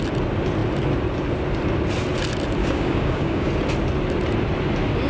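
Steady low rumble of a high-speed train cabin in motion, with a few light crackles of a plastic food container being handled.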